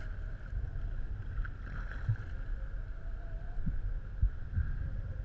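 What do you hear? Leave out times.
Sea kayak paddle strokes splashing in choppy salt water, over a steady low rumble of wind and water on the microphone.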